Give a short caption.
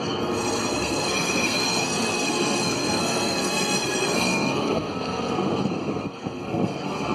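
CN EMD GP9 diesel-electric switcher locomotives rolling slowly over a steel railway bridge, a steady engine and wheel rumble.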